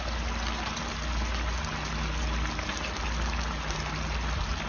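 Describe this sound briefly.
Chicken and mushroom stew simmering and bubbling in a frying pan on a gas stove, over a steady low hum.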